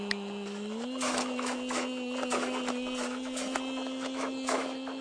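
A person's voice humming one steady note, which steps up in pitch about half a second in and is then held. From about a second in, quick irregular clicks and rattles of objects being handled sound over the humming.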